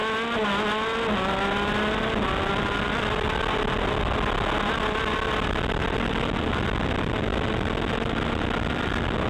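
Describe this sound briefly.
A TM KZ10C 125 cc single-cylinder two-stroke shifter kart engine running at high revs, close up and loud. Its pitch climbs repeatedly through the gears and dips several times as it slows for corners.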